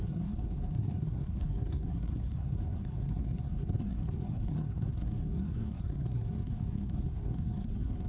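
Boeing 777-300 cabin noise during the climb after takeoff: a loud, steady, deep roar of the jet engines and rushing air heard from a window seat over the wing, with a faint steady whine above it.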